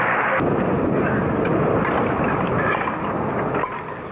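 Crowd applause that cuts off abruptly about half a second in, then a tennis rally: four racket strikes on the ball about a second apart.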